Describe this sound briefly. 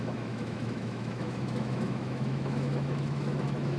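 A vehicle engine running at a steady speed, a low even hum that holds throughout, with a haze of travel noise over it.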